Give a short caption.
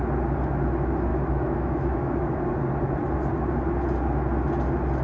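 Steady in-flight cabin noise of a Boeing 737-800 during descent: an even rush of air with a steady hum from its CFM56 engines.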